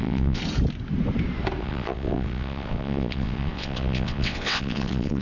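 Wind buffeting the microphone in a steady low rumble, with scattered sharp crackles from a foil steak package being cut open and handled.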